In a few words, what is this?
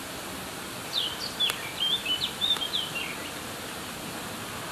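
bird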